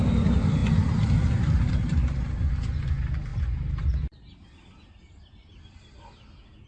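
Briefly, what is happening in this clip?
Small birds chirping faintly.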